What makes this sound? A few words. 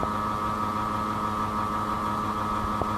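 flushing machine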